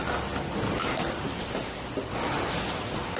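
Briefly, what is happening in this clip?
A small gauge being handled and fitted into its plastic mounting pod on a tabletop: a few sharp clicks and knocks of plastic and metal.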